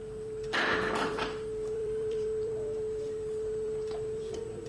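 A single steady pure tone held throughout, with a loud noisy burst about half a second in.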